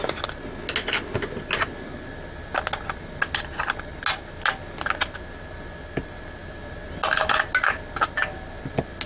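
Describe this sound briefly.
Sharp plastic clicks, taps and snaps from an air-conditioner remote control being taken apart by hand: the batteries come out and a plastic pry tool works along the seam of the case to unclip the shell.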